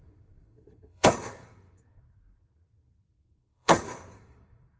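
Two rifle shots about two and a half seconds apart, each with a short echoing tail.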